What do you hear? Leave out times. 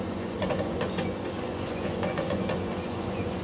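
A small green bird tapping and fluttering against a window pane.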